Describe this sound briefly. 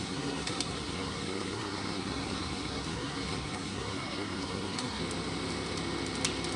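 Scania R620's V8 engine running steadily under load, driving a truck-mounted Bruks wood chipper.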